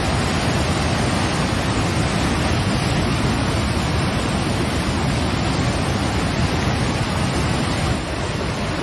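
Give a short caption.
Flooded river pouring over a weir: loud, steady rushing of churning floodwater, with wind buffeting the microphone.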